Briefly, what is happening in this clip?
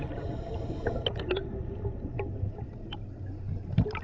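Scuba diver breathing through a regulator, heard underwater.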